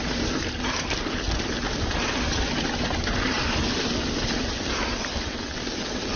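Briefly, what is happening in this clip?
Mountain bike riding down a rough trail: a steady rush of tyre noise and bike rattle, with wind across the microphone.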